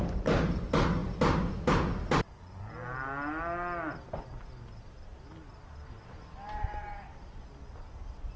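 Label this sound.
footsteps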